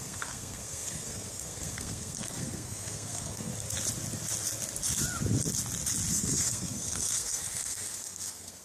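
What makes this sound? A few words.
footsteps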